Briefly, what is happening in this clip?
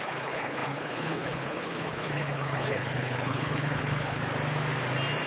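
Floodwater rushing and churning across a street.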